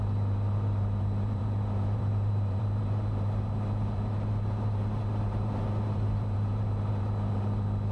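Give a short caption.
Steady drone of a Cessna 182's piston engine and propeller, heard from inside the cockpit while it holds a steady setting on final approach.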